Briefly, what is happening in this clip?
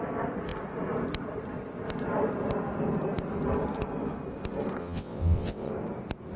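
Bonsai scissors snipping off the shoot tips of a Japanese maple.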